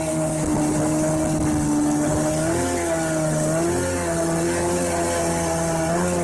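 Evinrude 3 hp two-stroke short-shaft outboard running under way, its pitch dipping slightly and recovering a few times, over the hiss of water rushing past the hull.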